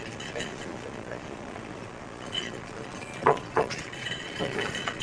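Scattered light clinks and two sharp knocks about a third of a second apart, a little after halfway, over the low murmur and shuffling of a standing congregation.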